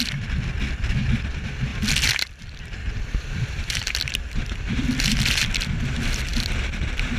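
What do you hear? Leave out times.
Small fishing boat running fast through choppy seas: steady wind buffeting the microphone over the rumble of the boat's motor, broken again and again by sharp splashes of spray and the hull slapping into waves.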